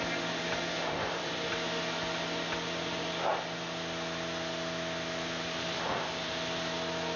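Pressure washer jet spraying and rinsing grime and moss off a car's hood: a steady hiss of water over a constant hum, swelling briefly a few times as the wand sweeps across.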